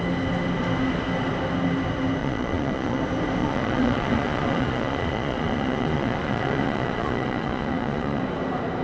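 Kaohsiung MRT Siemens metro train pulling out of an underground station: a steady rumble of wheels on rail with several high, steady whining tones over it. The whine fades near the end as the train draws away into the tunnel.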